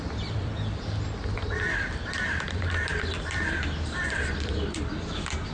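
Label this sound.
bird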